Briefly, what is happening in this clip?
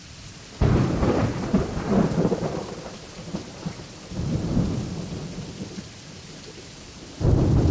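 Steady rain falling during a thunderstorm.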